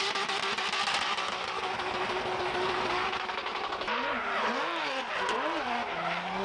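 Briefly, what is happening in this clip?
BMW drift cars sliding sideways, their engines revving hard with pitch rising and falling again and again over the continuous hiss and squeal of spinning tyres.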